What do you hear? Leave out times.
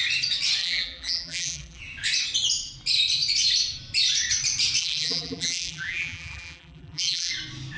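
A baby parrot giving rapid, repeated squawking begging calls as it is spoon-fed, the hungry chick's call for food during hand-feeding.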